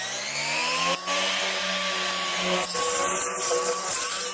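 ESBC54 cordless brush cutter, its electric motor mounted at the head above a metal blade, whining up to speed over the first second and then running steadily while cutting tough weeds, with a brief dip about a second in.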